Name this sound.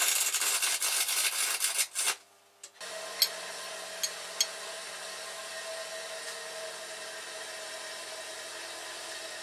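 band saw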